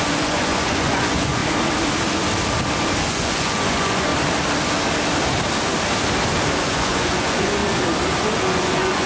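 A FlowRider sheet-wave machine's pumped water rushing steadily up the ride surface and breaking into spray at the crest, a loud, even noise.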